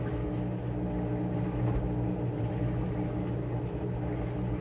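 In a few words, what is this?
washing machine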